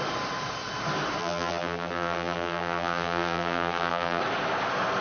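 Steady, loud mechanical noise of a workshop, a continuous even rush with no distinct strokes and a brief dip about a second in.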